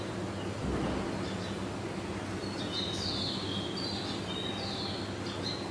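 Small birds chirping in the background, a run of short high chirps and falling notes in the second half, over a steady low hum, with a soft low thump about a second in.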